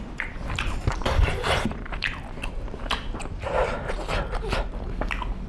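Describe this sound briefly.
A man chewing and biting mouthfuls of tteokbokki, chewy Korean rice cakes in sauce.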